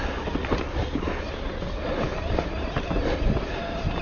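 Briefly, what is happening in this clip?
Mountain bike riding over a rough, stony dirt trail: tyres crunching on loose rock and gravel and the bike rattling with many small knocks, under steady wind rumble on the camera microphone.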